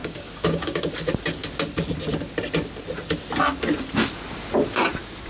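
Irregular sharp crackling snaps of high-voltage sparks from a homemade flyback transformer driver being test-fired. The snaps come unevenly, a few a second, with the loudest in the second half.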